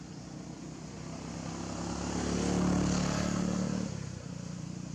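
A motor vehicle's engine passing close by: it grows louder from about half a second in, is loudest around the middle, then drops away fairly suddenly.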